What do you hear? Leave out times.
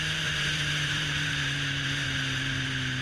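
Suzuki GSX-R600 inline-four idling.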